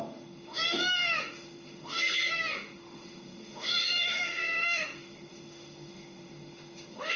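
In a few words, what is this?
kitten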